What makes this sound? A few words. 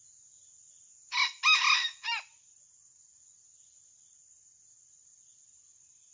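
junglefowl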